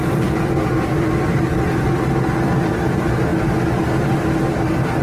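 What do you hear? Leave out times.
Jigokudani hot-spring geyser jetting water and steam.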